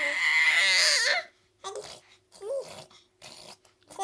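An infant's loud, high-pitched vocal sound, held until about one and a half seconds in, where it breaks off. A few short, quieter vocal sounds follow.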